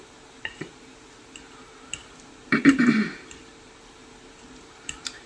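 Eating sounds: a metal fork clicking lightly against a plate of salad a few times, and about three seconds in a louder mouth noise lasting about half a second.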